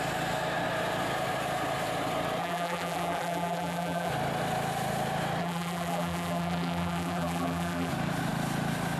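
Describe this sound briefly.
Texas De Luxe walk-behind two-wheel tractor with a rotary sweeper brush: its small engine running steadily while the spinning brush sweeps the paving.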